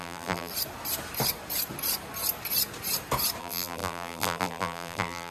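Knife being sharpened with a run of quick scraping strokes, about four a second, for roughly two seconds. Sharp knocks come before and after the strokes.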